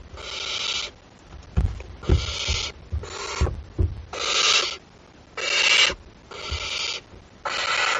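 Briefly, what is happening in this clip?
Barn owl chick giving its rasping, hissing begging call, the 'snore', over and over.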